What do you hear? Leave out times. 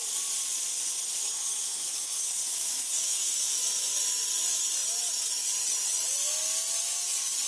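Electric rotary buffer with a wool pad running over boat gel coat with cutting compound: a steady whirring hiss.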